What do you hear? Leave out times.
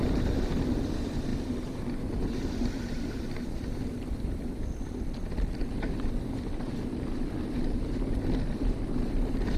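Mountain bike rolling along a dirt trail: tyres rumbling over the ground with a steady hum, and wind buffeting the microphone.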